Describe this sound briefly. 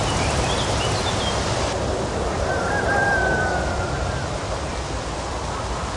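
Outdoor meadow ambience.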